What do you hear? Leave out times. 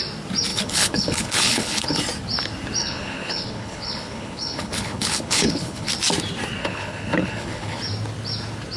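A cleaver chopping fish into pieces on a thick wooden chopping block: irregular, sharp knocks.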